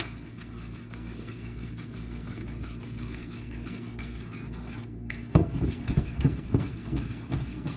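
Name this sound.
whisk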